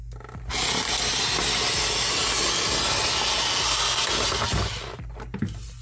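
A cutter drawn along the edge of a plastic clamshell package, a steady hissing scrape lasting about four seconds, followed by a few clicks of the plastic.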